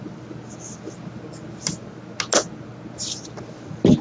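A few faint, scattered clicks in near quiet, the sharpest about two and a half seconds in.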